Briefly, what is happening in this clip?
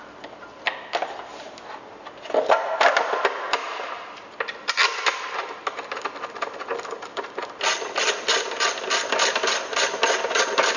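Plastic timing belt cover being fitted onto a Ford 1.8 TDCi diesel engine by hand, with knocks and clicks of hard plastic against the engine.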